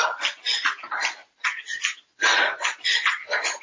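A woman breathing hard from exertion, in quick breathy puffs about two to three a second with short gaps between them.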